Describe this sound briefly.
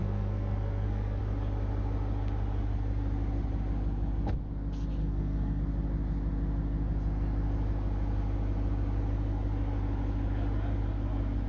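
Supercharged 6.2-litre Hemi V8 of a Dodge Durango SRT Hellcat idling steadily with a deep, even low note, its mid mufflers deleted.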